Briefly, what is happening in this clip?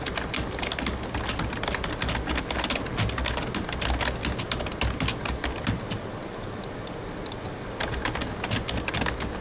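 Fast typing on a computer keyboard, a continuous clatter of key presses.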